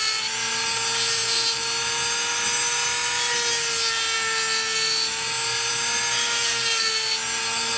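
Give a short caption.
Handheld high-speed rotary tool with a sanding drum grinding out the aluminium intake port of a two-stroke rotary-valve cover, port matching.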